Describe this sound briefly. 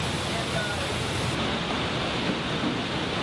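Steady, loud din of a car assembly plant floor: machinery and ventilation making a constant rushing noise, with a few faint squeaks in it.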